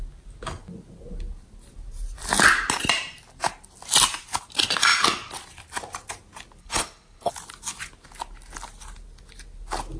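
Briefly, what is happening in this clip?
Hands squeezing and kneading glossy slime and soft clay, making sharp sticky clicks and pops in irregular clusters.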